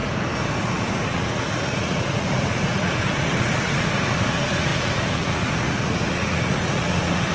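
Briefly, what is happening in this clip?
Boeing 737-800's CFM56-7B turbofan engines at taxi power as the airliner taxis by.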